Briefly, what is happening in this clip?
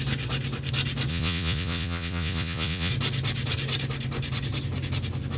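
A coin scratching the coating off an instant lottery scratch-off ticket in rapid, continuous back-and-forth strokes.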